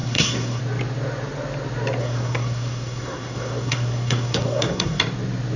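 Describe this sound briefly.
Irregular small clicks and scratches of a sharp blade point cutting traces on a TV panel's flexible chip-on-film strip, over a steady low hum.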